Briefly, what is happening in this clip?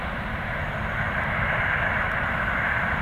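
Antonov An-124's four D-18T turbofan engines at take-off power as the heavy freighter lifts off and climbs away: a loud, continuous jet roar whose tones slide slowly down in pitch as it goes past.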